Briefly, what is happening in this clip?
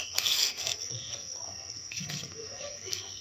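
Metal spatula scraping and clinking against a steel pan and plate as thick leaf paste is scooped out.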